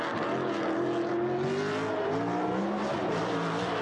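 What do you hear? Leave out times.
BMW Z4 GT3's naturally aspirated 4.4-litre V8, derived from the E92 M3, accelerating and backing off again and again, its pitch rising and falling with each burst of throttle and gear change.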